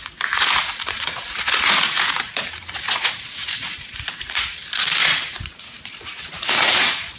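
Bubble wrap crinkling and rustling as it is pulled and bunched off a case, in several loud swishes, the loudest near the end.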